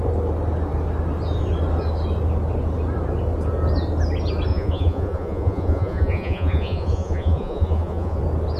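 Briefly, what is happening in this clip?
Small birds chirping in short, repeated calls throughout, over a steady low rumble of outdoor background noise.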